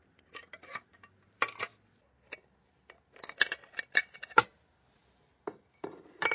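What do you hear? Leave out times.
Steel parts of an electric meat grinder clinking and knocking as the grinder head is taken off and handled.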